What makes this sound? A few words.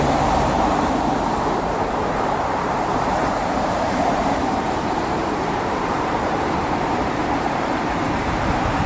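steam train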